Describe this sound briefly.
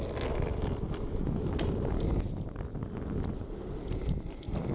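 Street luge's urethane wheels rolling fast over coarse asphalt, a steady rumble with wind buffeting the microphone. Scattered clicks and knocks run through it.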